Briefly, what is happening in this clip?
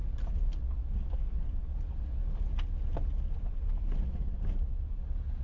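Suzuki Jimny driving along a rough lane: a steady low engine and road rumble, with scattered short knocks and rattles from the bumps.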